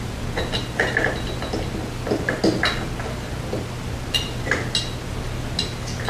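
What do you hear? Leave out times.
Small metallic clicks and taps, scattered in short clusters, from hands and tools working loose the carburettor and its fittings on a 1972 Honda CT90. A low steady hum runs underneath.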